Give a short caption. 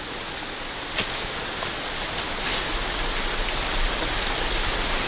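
Small hard palm fruits being stripped by hand off their stalks and pattering into a woven basket, a dense rain-like rattle with sharp clicks as single fruits drop.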